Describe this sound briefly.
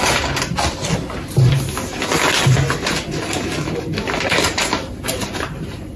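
Items being handled on a wooden kitchen worktop: scattered rustling with a few sharp knocks.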